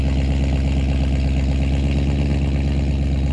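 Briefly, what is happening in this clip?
BMW E39 540i's 4.4-litre V8 idling on a cold start through a de-catted exhaust: catalytic converters hollowed out and resonators removed, leaving it straight-piped.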